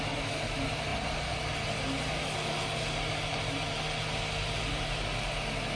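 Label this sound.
hot air station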